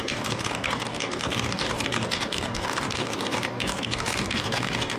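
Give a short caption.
Fast, continuous typing on a Das Keyboard Model S Professional mechanical keyboard, its key switches giving a tactile click, with a couple of brief pauses in the later part.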